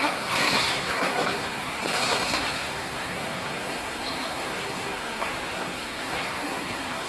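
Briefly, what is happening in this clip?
Steady rush of a shallow river flowing over stones.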